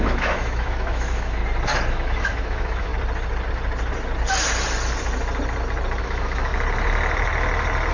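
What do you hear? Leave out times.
Heavy tractor-trailer truck's diesel engine idling steadily.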